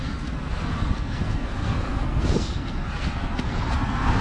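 Wind buffeting the microphone with a steady rumble, and road traffic going by, a vehicle swelling louder near the end.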